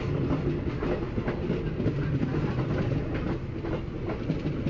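Loud, steady rumble of passenger coaches passing close on the adjacent track, with the steel wheels clattering over rail joints in scattered clicks.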